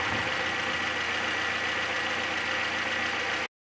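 Four-cylinder petrol engine idling evenly, heard close up in the open engine bay, with a faint steady high whine. The misfire is gone now that the spark plug's rubber boot is properly seated. The sound cuts off abruptly near the end.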